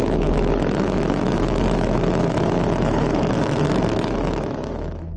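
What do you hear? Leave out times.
Space shuttle launch.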